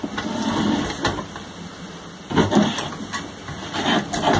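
Black-throated monitor lizard biting at a raw chicken leg held out by hand: a few sharp snaps and crunches, the loudest about halfway through and another cluster near the end.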